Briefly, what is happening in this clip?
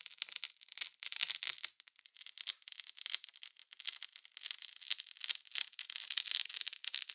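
Fast, dense, high-pitched crackling and sizzling from a hot okonomiyaki topped with katsuobushi (dried bonito flakes), heard very close up as the flakes curl and wave in the rising heat.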